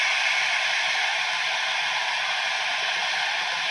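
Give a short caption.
Sound decoder of a HO-scale KATO EF510 electric locomotive model playing a steady hiss through its small speaker while the model stands still.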